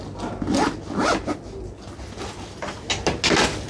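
Zipper on the main compartment of an Arctic Hunter Oxford-fabric backpack being pulled open in several short zips, the loudest near the end.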